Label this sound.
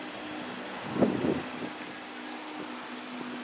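ambient noise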